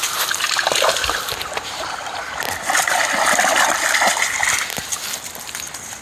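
Water sloshing and splashing as Patterdale terriers swim through a lake and climb out onto the bank, loudest about halfway through, with a few sharp clicks.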